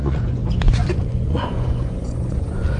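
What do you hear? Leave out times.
Boat engine running steadily, a low hum.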